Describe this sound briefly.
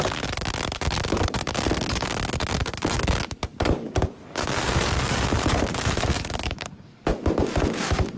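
A bank of ten 1.2-inch 'bazooka' roman candles firing together.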